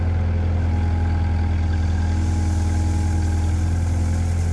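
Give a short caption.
Mini excavator's diesel engine running steadily as the boom and bucket work.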